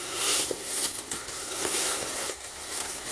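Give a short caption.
Shredded newspaper packing and cloth bags rustling and crinkling as a hand digs through a cardboard shipping box, with a few sharp clicks.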